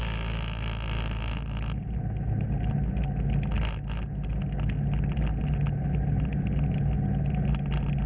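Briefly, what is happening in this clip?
Vehicle engine running steadily at low speed, a constant low drone.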